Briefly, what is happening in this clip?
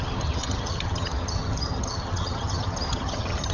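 Handling noise of raw chickens being pushed onto a metal skewer: scattered small clicks and knocks over a steady low outdoor rumble.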